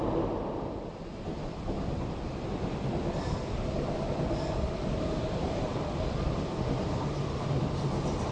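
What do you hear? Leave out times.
MTR Tuen Ma Line electric multiple-unit train running past along the platform behind the glass screen doors.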